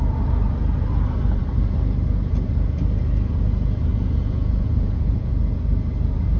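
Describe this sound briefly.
Honda K20A2 2.0-litre inline-four idling steadily, heard from inside the car's cabin.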